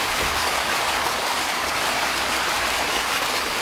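Vehicle tyres ploughing through a flooded road, throwing up a steady rush of spraying water, with a low hum underneath.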